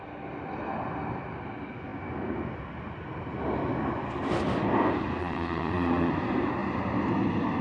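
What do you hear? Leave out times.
Jet airliner's engines at takeoff power.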